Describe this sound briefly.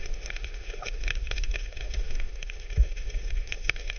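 Underwater sound on a reef, picked up by a diver's camera: water noise with a steady scatter of sharp clicks and crackles.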